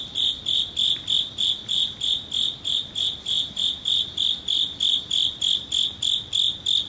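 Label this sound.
insect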